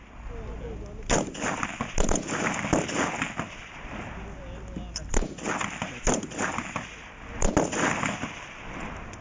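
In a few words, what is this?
rifle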